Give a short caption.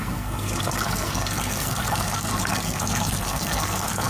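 Chicken curry in coconut milk boiling hard in an uncovered pot on high flame.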